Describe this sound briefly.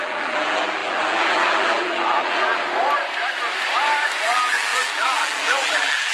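A field of dirt-track modified race cars running around the oval, their engines revving and lifting in many overlapping rising and falling tones.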